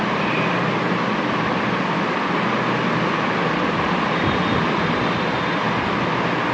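Steady background noise: a constant hum and rushing hiss with no distinct events.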